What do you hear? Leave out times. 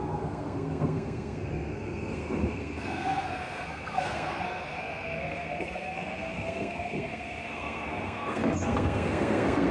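Tokyu 8500-series electric train slowing into a station.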